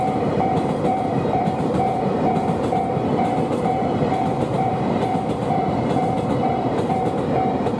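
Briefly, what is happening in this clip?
Level crossing warning bell ringing in a steady, even rhythm.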